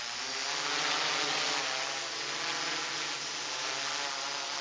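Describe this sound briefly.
MikroKopter MK02 quadcopter's four brushless motors and propellers buzzing in flight, a chord of several tones that wavers up and down in pitch as the motor speeds keep changing, over a high, thin whine. The loudness swells and dips.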